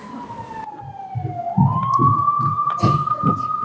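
A police-siren wail: one slow tone that dips, then rises about halfway through and holds. Under it, regular thuds of feet marching on a wooden stage.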